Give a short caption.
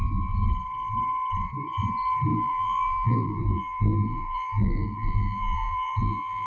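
Filtered and frequency-shifted interference from a household appliance's DC motor, picked up on a shortwave radio. It plays as a steady whistle near 1 kHz with a fainter higher tone, over choppy low bursts that come and go in a speech-like rhythm. The recordist takes these bursts for human speech drawn out of the motor noise.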